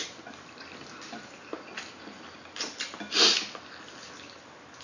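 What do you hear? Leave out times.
Close-miked eating sounds: a person chewing and slurping jajang ramen noodles, with irregular short smacks and a few longer slurps.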